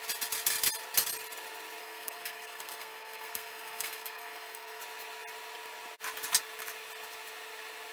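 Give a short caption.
A steady hum, with occasional clicks and knocks as wooden stave pieces are handled on a workbench.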